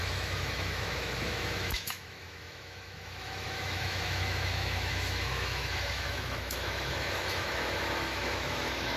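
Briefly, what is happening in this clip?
Sharp clacks of a pneumatic staple gun firing staples through upholstery fabric into plywood.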